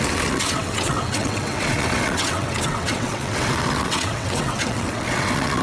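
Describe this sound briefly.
FOXSEW FX-378-1903 automatic button-feeding button sewing machine attaching buttons in repeating cycles.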